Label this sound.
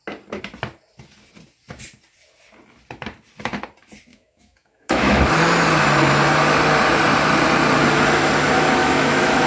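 blender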